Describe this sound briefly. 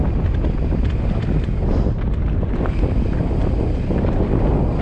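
Wind rushing over the camera microphone on a fast mountain-bike descent, over the sound of tyres rolling on a dirt trail and many small rattles and clicks from the bike over bumps.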